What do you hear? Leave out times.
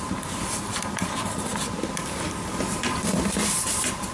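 Scattered light clicks and taps.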